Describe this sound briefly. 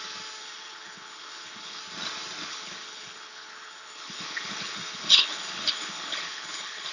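Electric hand mixer running steadily, its beaters whipping egg whites and sweetener to stiff peaks, with a few sharp clicks.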